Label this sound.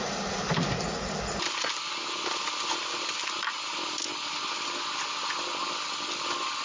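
cordless drill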